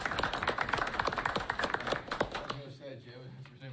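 A room of people applauding, many hands clapping together. The clapping dies away about two-thirds of the way through, giving way to talk and a laugh.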